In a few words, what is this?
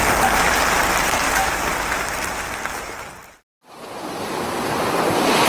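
ocean waves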